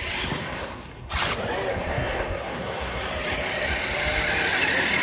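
Radio-controlled crawler truck driving over snow: a steady whine from its electric motor and gears mixed with tyre noise, growing a little louder near the end. There is a single knock about a second in.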